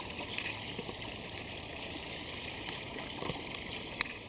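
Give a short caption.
Steady trickling water.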